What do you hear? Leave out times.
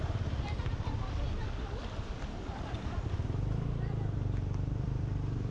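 Motorcycle engine running steadily under way on a rough, muddy road, with wind buffeting the microphone.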